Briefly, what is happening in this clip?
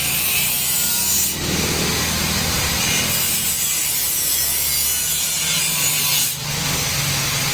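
A power tool cutting at a workbench: a harsh, rasping hiss that stops and restarts a few times.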